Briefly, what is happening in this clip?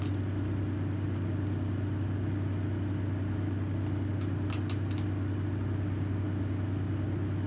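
A steady low hum, with a few scattered light clicks and taps from a plastic cordless-tool battery pack being handled as its housing is opened.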